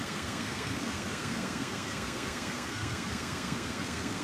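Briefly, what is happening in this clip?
Steady, even rushing noise that never changes, with no distinct knocks, crackles or breaths standing out.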